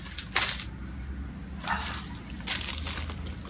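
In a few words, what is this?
plastic packaging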